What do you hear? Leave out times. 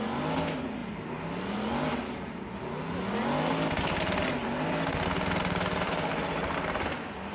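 El Camino's engine being revved up and down over and over during a burnout.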